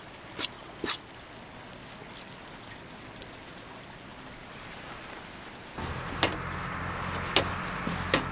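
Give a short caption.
A series of sharp clicks and knocks.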